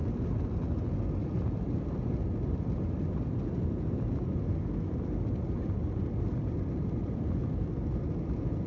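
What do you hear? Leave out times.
Steady low rumble inside the cabin of an Airbus A321 taxiing, from its IAE V2500 engines at low thrust and the airframe rolling on the taxiway, with no spool-up.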